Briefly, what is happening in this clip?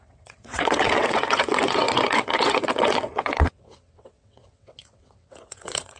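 Paper burger wrapper crinkling and rustling in bursts as it is peeled back from a fried chicken burger.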